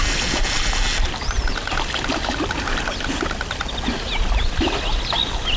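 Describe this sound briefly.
A black dog wading into a pond and swimming: soft splashing and lapping of water as it paddles, with a few sharper splashes.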